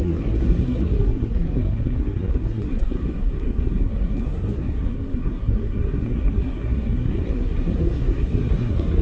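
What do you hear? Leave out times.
Wind noise from the airflow of paraglider flight buffeting a pole-mounted camera's microphone: a steady low rumble.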